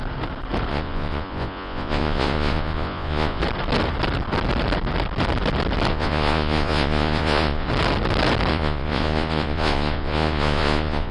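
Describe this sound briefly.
Heavy wind buffeting on the microphone at an open car window, over the engine and road noise of a car driving along at speed.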